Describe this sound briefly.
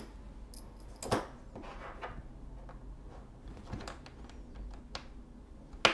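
Plastic clips and a pry tool clicking and snapping as the tight bottom cover of a ThinkPad X1 Carbon Gen 4 laptop is worked off, in many separate sharp clicks and taps.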